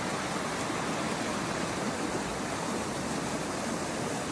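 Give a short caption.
A swollen forest stream rushing in whitewater over rocks, a steady, even rush of water.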